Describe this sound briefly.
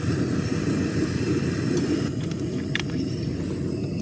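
A small canister camp stove being fitted to its gas canister with a few metal clinks.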